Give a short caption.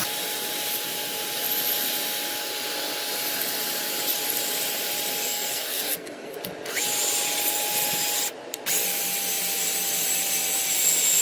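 Sandpaper hissing against a metal lighter body spun in an electric drill, with the drill's steady motor whine underneath.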